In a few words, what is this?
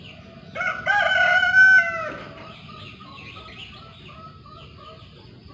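rooster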